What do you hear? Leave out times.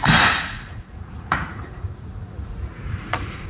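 Hammer striking the top of a steel pipe to drive a seized thrust bearing off its carrier.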